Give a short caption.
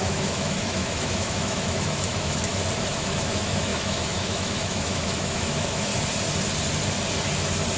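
A steady hiss with a low hum underneath, like a kitchen fan or a gas burner, running evenly throughout. A spatula clicks faintly a few times against a frying pan as a thick fish-bone curry is stirred.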